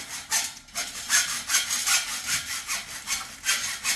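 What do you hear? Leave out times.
Hacksaw cutting through a metal bar of a fence panel in steady back-and-forth strokes, pausing briefly a few times.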